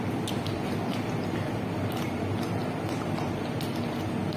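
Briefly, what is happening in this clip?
Thick hot alamang (shrimp paste) sauce simmering in a pot.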